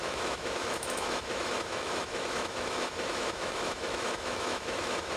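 Soloed long-reverb wash from a techno top loop, chopped into a rapid, even pulse by self-sidechained ducking in a Chop 'n' Chain rack in Ableton Live: a dense, hissy texture that pumps in time with the beat.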